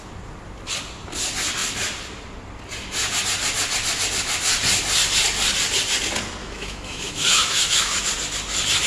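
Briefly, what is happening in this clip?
A wall surface being sanded by hand with sandpaper in fast back-and-forth scrubbing strokes, a dry rasping hiss, as surface preparation before painting.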